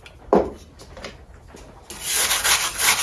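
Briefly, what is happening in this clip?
Hand sanding of a rusty steel crosscut saw blade with a sanding block.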